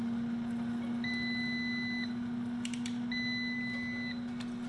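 Instant Vortex Plus air fryer oven reaching the end of its cook cycle: the appliance runs with a loud steady hum while it sounds two one-second beeps, the done signal. The hum stops with a click near the end.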